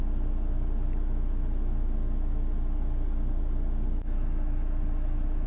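A steady low hum with a few fixed pitches, with a short click and dip in level about three and a half seconds in.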